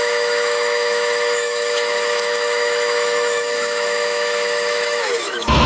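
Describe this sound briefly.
Table saw with a dado blade running as it cuts a dado in a plywood shelf side.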